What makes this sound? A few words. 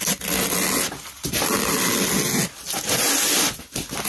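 utility knife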